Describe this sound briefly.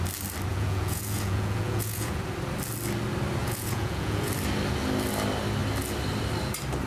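Stick (arc) welding on square steel tubing: the arc crackles and hisses in short irregular spurts, over a steady low hum.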